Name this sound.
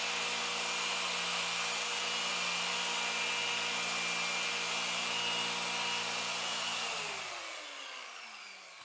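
polisher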